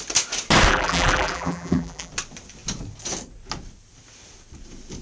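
A run of sharp knocks and hits from a scuffle, with one loud crash about half a second in, then fewer and fainter knocks.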